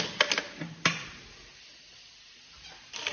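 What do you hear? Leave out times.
Industrial lockstitch sewing machine with automatic thread trimmer stitching in two short bursts with a quieter pause between. The first burst stops with a sharp clack, the trimmer cutting the thread as the machine stops.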